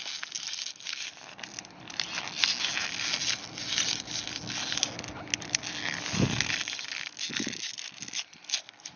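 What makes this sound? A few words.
plastic bottle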